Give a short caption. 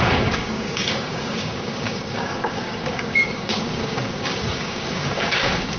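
Handling noise at a lectern: a few scattered knocks and bumps.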